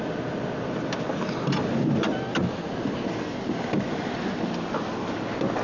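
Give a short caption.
Car doors on a 2013 Mazda 6 being handled as someone gets out and moves to the back seat: latch clicks and knocks.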